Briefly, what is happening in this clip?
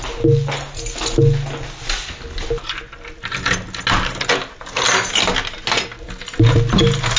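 A series of knocks and clicks.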